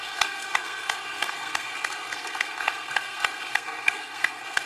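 Audience applauding steadily, with a few sharp individual claps standing out from the mass of clapping.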